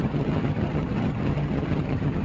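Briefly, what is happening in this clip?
Steady wind rumble buffeting the microphone of a camera on the bow of a moving bass boat, a loud, even low roar with no let-up.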